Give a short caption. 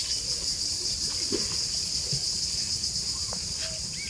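Steady, high-pitched buzzing of insects in the background.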